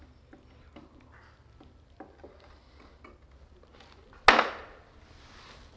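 Small clicks and taps of a meal being eaten by hand from a plate, then one sudden loud crack about four seconds in that trails off over a second.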